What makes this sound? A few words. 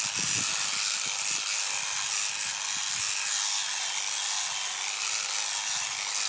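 hedge trimmer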